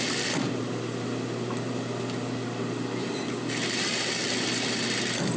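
Juki industrial sewing machine stitching in two fast runs, one stopping about half a second in and another from about four seconds to five and a half, each ending with a sharp click, its motor humming steadily in between.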